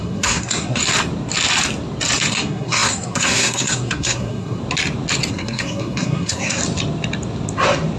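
Small hard pieces of cut-up CD clicking and clattering against each other as they are picked through by hand, in quick irregular bursts that are densest in the first half and thin out toward the end.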